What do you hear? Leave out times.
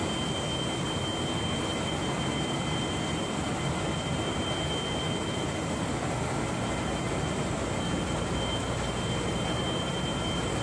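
Skoda W 200 HB CNC floor borer milling a metal block: a steady, loud, dense machining noise from the cutter in the cut and the coolant spray, with a constant high whine and a low hum underneath.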